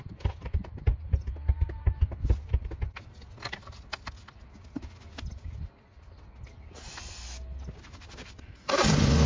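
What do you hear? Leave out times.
Clicks and knocks of hand work on the engine.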